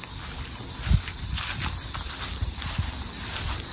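Footsteps on grass and a few dull handling bumps on a handheld phone while walking, the loudest thud about a second in.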